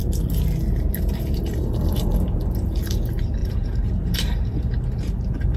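A person chewing chicken wings close to the microphone, with a few short sharp clicks, the loudest about four seconds in and just before the end.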